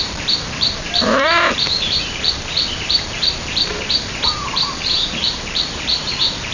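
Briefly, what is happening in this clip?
Several short cat mews.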